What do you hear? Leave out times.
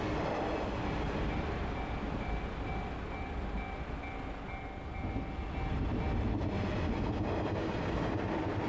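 A Japanese level-crossing alarm bell dings repeatedly and without pause while JR West 201 series electric commuter trains pass. The trains bring a loud rumble and rhythmic clatter of wheels over rail joints.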